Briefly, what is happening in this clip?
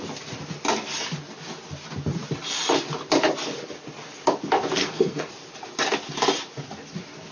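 Dog growling and barking in irregular short bursts at an upright vacuum cleaner that is being pushed toward it switched off, so there is no motor sound. Scattered light knocks and pattering come from the vacuum and the dog's paws on the floor.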